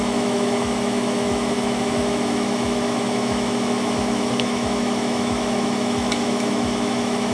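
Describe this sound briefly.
Steady low electrical hum of an electric potter's wheel motor running, two even tones that do not change.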